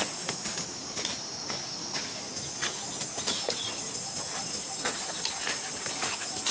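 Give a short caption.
Steady high insect drone, with sharp crackles of dry leaf litter as the monkeys shift about and a few short high chirps scattered through.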